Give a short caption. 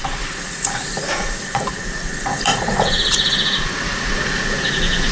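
Metal spoon stirring cherry jam and cola in a stainless steel saucepan: soft liquid sloshing, with occasional clinks of the spoon against the pan.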